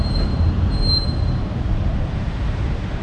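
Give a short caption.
Steady low rumble of outdoor traffic noise and wind on the microphone.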